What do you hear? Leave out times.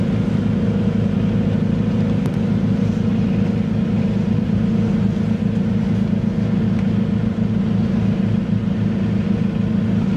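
Engine running at a constant speed: a steady low hum that does not change.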